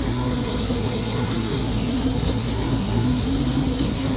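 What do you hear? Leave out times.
Kubota K008-3 mini excavator's small three-cylinder diesel engine running steadily while the boom, arm and bucket are worked hydraulically. There is a steady hum and a few light knocks.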